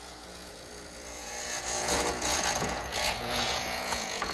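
A hollow-chisel mortising machine runs steadily while its 1/2-inch square chisel and auger are plunged again and again into a wooden armrest blank to cut a through mortise. The cutting grows louder and rougher from about two seconds in.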